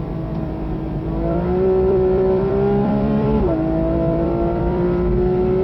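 Porsche GT3 RS's naturally aspirated flat-six heard from inside the cockpit, pulling hard out of a corner: the engine note climbs, drops sharply with an upshift about three and a half seconds in, then climbs again.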